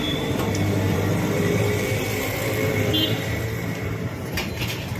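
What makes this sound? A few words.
traffic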